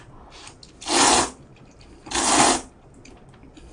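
Two short, airy mouth sounds, each about half a second long and a little over a second apart, from a person starting to eat a bowl of hot instant noodles.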